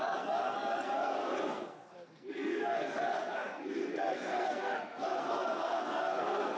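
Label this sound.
crowd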